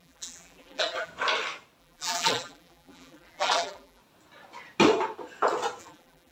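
Household items being picked up and put away while tidying a room: a run of faint, short rustles and knocks, about five in all, the sharpest knock about five seconds in.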